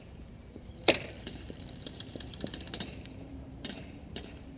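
One sharp, loud crack about a second in, with fainter scattered clicks around it: airsoft gunfire during a game.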